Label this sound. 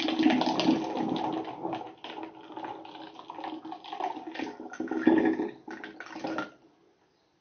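liquid pouring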